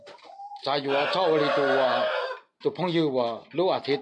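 A rooster crows once, a loud raspy call that starts about a second in and lasts nearly two seconds, with talking before and after it.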